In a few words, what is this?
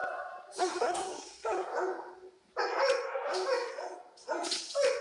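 dog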